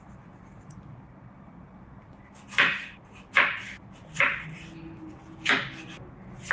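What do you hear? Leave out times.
Chef's knife cutting peeled tomatoes into chunks and knocking on a wooden cutting board.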